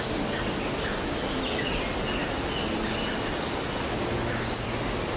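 A flock of macaws calling, with many short, high calls over a steady, dense background of noise.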